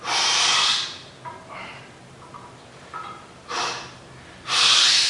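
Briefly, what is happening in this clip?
A man breathing hard and forcefully while straining through a heavy set of barbell curls.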